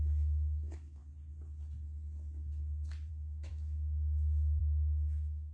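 A steady low rumble with a few soft footsteps spaced a second or two apart.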